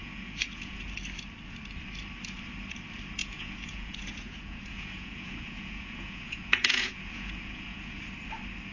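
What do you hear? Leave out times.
Scattered light metallic clicks and taps of an Allen key and small screw hardware against a metal M-LOK handguard as a hand stop is fitted and tightened.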